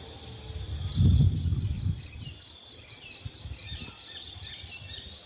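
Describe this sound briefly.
A steady, pulsing, high-pitched chorus of insects chirping.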